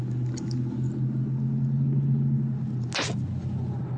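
A steady low hum with evenly spaced overtones, with one short sharp rustling scrape about three seconds in.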